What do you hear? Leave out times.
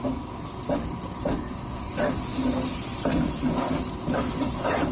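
A wooden spatula stirs and scrapes a thick curry leaf pickle paste around a nonstick frying pan.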